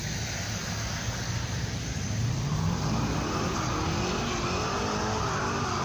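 A car engine revs up about halfway through, followed by a wavering tyre squeal, as in a burnout, over the low rumble of cars driving past.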